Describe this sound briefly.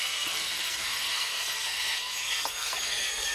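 Steel wheels of heavyweight Pullman passenger cars rolling over the rails on a curve: a steady rushing grind with thin high-pitched squeals from the wheel flanges.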